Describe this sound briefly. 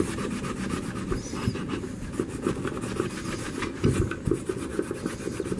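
Abrasive pad scrubbing surface rust off the steel of a small H&R revolver: a continuous rapid rasping rub.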